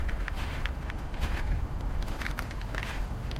lotus pond, ueno, tokyo - winds through lotus leaves